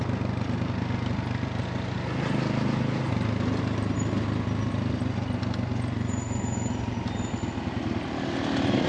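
Engine and road noise of a passenger vehicle on the move, a steady low hum with tyre noise. The engine climbs in pitch and gets louder near the end as the vehicle speeds up.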